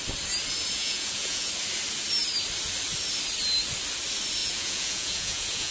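High-speed dental air-turbine handpiece spinning up and running with its water spray: a steady high hiss with a faint whine that wanders in pitch. A flame-shaped diamond bur is reducing the palatal cingulum area of an upper central incisor for a porcelain jacket crown.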